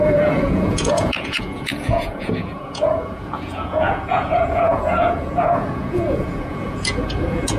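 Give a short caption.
Allen wrench clicking and tapping on metal as the screws holding a jammed automatic gate motor are worked loose.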